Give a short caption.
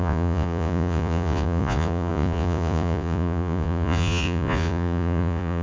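Chef's knife tapping on a wooden cutting board while dicing tomatoes.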